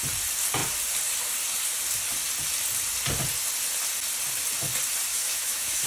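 Steady background hiss with a few soft, low thumps scattered through it.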